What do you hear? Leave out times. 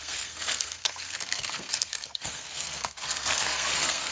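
Plastic wrapping, a padded poly mailer and tissue paper crinkling and rustling as hands pack them, in irregular stretches broken by short pauses.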